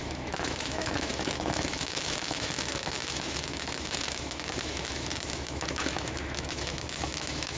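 Fireworks going off: a dense, continuous crackling of many small pops, with louder reports scattered through.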